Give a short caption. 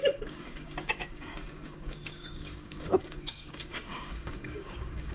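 Close-up eating sounds of people chewing steamed mutton momos: wet mouth clicks and smacks.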